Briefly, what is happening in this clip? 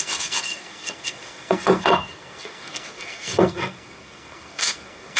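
Scrubbing of old sewing-machine metal parts with a green abrasive pad: rubbing strokes in the first part.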